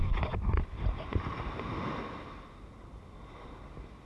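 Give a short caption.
Handling noise on a body-worn action camera: a few sharp knocks and scraping rustles as it is bumped and swung.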